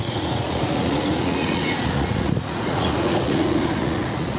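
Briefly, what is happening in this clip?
Suzuki Gixxer SF 150 motorcycle's single-cylinder engine running while the bike is ridden along a road, under steady wind rush on a helmet-mounted phone microphone.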